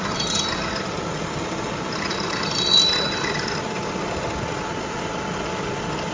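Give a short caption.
Milling machine running with a steady hum and hiss.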